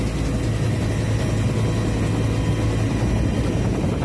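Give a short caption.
Military helicopter's engine and rotor running steadily at flight power as it lifts off and flies, heard loudly from inside its open-door cabin.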